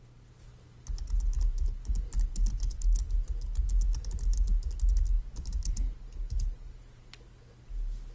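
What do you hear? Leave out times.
Computer keyboard typing close to the microphone in several runs of rapid keystrokes with short pauses between, over a steady low hum.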